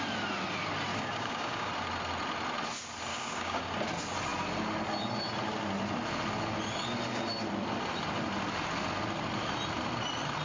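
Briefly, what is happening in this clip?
Cummins diesel engine of a WhiteGMC Xpeditor WX-42 roll-off truck running and changing pitch as the Amrep hoist works a roll-off container.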